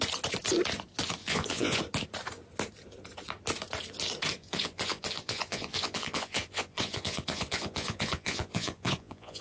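A deck of oracle cards being shuffled by hand: the cards click and slap against each other in quick, irregular strokes.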